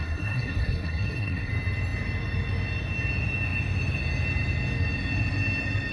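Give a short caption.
Freight train moving slowly around a sharp curve: a steady low rumble of the train with sustained high-pitched wheel squeal over it.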